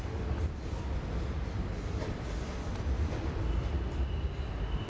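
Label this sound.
rumble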